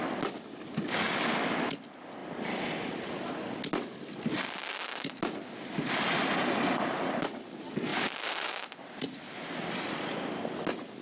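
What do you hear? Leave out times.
Pyro Diablo 5-inch Hellfire canister shell fireworks bursting.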